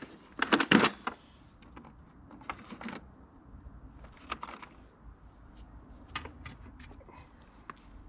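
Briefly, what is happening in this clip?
Metal hand tools and parts clinking and rattling as they are handled.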